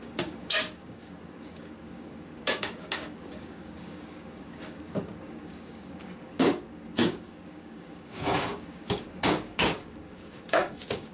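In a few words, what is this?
wood knocking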